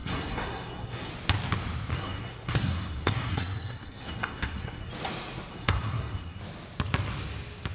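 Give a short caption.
Several basketballs being dribbled on a hardwood gym floor, a quick, irregular run of sharp bounces, with short high sneaker squeaks now and then.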